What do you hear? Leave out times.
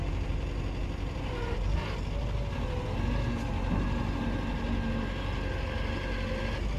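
Small truck engine running steadily at low revs as the truck creeps forward at walking pace.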